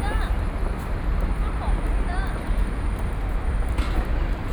Bells, In the corner, Traffic Sound, Binaural recording, Zoom H6+ Soundman OKM II
25 November 2013, 15:30